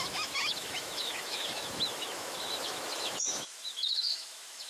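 Small birds chirping: many short, quick calls over a steady outdoor hiss, which cuts off suddenly about three and a half seconds in. After it comes a quieter background with a brief quick run of chirps.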